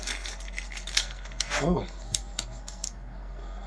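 Trading cards and their plastic sleeves being handled, a run of small clicks and rustles, over a steady low hum.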